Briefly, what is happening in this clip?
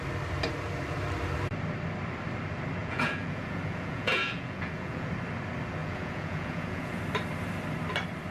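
Wooden spatula scraping and knocking against a stainless steel frying pan as a stir-fry of long beans is served out onto a ceramic plate: scattered sharp clicks and taps over a steady low hum.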